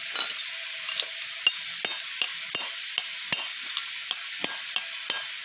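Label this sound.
hand tools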